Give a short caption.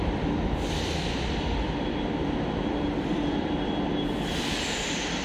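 Delhi Metro train at the platform: a steady hum and rumble from the train, with its doors closing and the train starting to move off.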